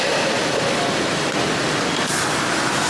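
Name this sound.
blender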